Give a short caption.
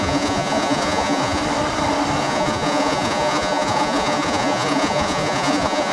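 Intermodal freight train of container flat wagons passing at speed: a steady, loud rumble of wagon wheels on the rails. Over it rings a steady metallic squeal from the wheels on the curve, with a few sharp clicks along the way.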